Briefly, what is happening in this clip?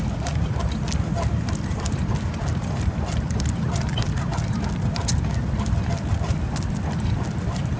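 A Great Dane trotting on asphalt while pulling a dog sulky: light irregular clicks of its nails and paws on the pavement.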